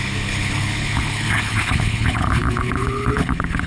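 Pontoon boat's motor running steadily under way, with a rapid series of knocks and rattles over it in the second half.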